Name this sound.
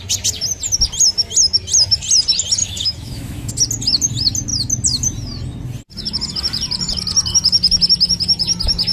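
sunbird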